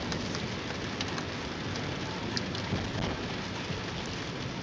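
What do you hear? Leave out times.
Heavy rain falling on a car's roof and windshield, heard from inside the moving car: a dense, steady hiss scattered with sharp ticks of single drops, with tyres on the wet road underneath.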